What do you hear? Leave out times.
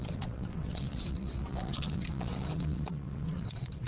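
Leaves and stems rustling and crackling in dense ground vegetation as something moves through it, with many scattered small clicks over a steady low hum.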